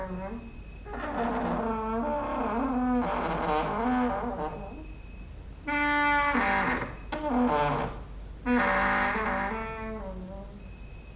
Mladinska, Maribor, Slovenia - late night creaky lullaby for cricket/8
cricket outside, exercising creaking with wooden doors inside